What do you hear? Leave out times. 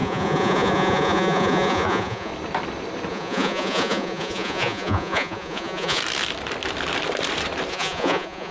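Cooking preparation at a small gas stove: scattered clicks, knocks and handling noises from the stove control, pot and a plastic bag.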